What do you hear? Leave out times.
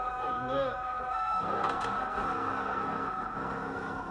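The Honkpipe, a novelty pipe-and-tubing contraption, sounding. First come short separate honks.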